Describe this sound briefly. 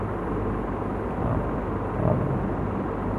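Steady background hum and hiss.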